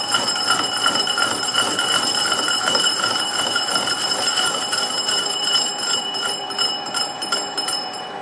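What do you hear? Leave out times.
Metal lathe turning a Mercedes W124 'Gullideckel' alloy wheel centre. During cutting passes the work rings with several steady high-pitched tones over a fine rapid ticking.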